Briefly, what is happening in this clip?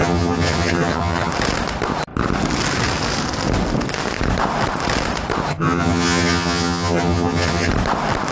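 Fireworks display: continuous dense crackling and popping with many sharp bangs from bursting shells.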